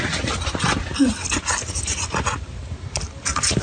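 A lovebird's claws and beak scratching and tapping at a paper tube on a fabric sofa: light, irregular scrapes and ticks.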